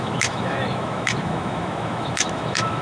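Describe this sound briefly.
A golf ball struck off dormant turf with a 60-degree wedge.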